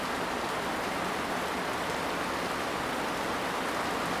Siegburg, Deutschland - Starkregenschauer / Heavy rain
Starker Regenschauer in Siegburg auf dem Markt unter der Markise eines Cafés.
Heavy rain in Siegburg on the market under the awning of a café.